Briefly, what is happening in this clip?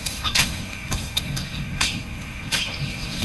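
A long-handled blade chopping and scraping grass out of the mud of a rice-paddy dike.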